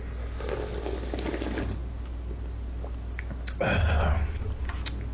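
Slurping jjamppong broth straight from the bowl. About four seconds in there is a louder thump as the bowl goes back down on the table.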